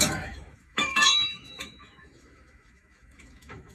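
Light metallic clinks and knocks from handling tools and metal parts. The loudest, about half a second in, rings briefly, and a few faint taps follow.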